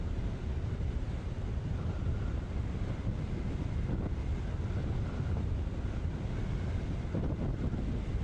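Loud, steady wind buffeting on the microphone of a rider on a moving scooter.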